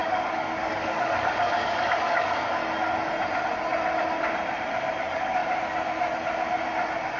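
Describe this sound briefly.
Workshop machinery running with a steady mechanical hum that carries a few held tones.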